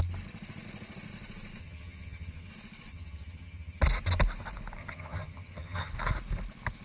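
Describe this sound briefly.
Go-kart engine running at speed, its pitch rising and falling with the throttle.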